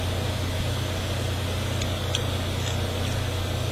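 Steady low hum and hiss in the recording, with a few faint clicks about two to three seconds in as the plastic action figure's parts are worked by hand.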